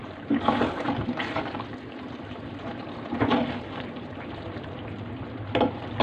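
A metal ladle stirring thick chicken karahi gravy in a metal kadai: several irregular scrapes and clinks against the pan over a faint steady simmering hiss.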